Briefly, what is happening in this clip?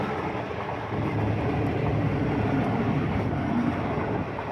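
Pakistan Railways GEU-40 diesel-electric locomotive blasting its multi-tone horn at close range.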